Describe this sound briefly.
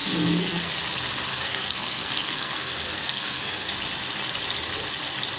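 Chicken liver deep-frying, submerged in hot oil.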